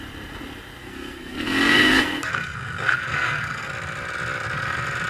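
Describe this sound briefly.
Dirt bike engine running as the bike is ridden over a rough dirt track, opened up in loud bursts of throttle several times.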